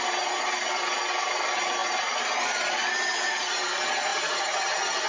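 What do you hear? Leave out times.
Electric mixer running steadily, beating eggs into sugar and oil for a cake batter.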